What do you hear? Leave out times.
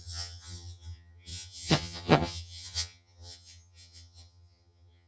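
A cat eating dry kibble from a plastic dish.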